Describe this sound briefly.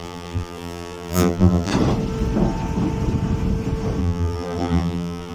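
Hydraulic straw baler humming steadily from its motor and pump.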